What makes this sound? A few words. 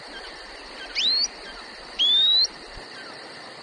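bird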